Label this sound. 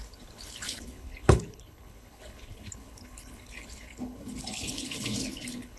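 water tap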